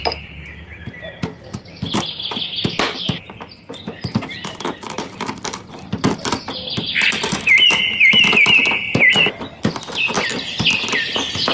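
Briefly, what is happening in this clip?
Marble rolling pin crushing mixed nuts on a wooden cutting board.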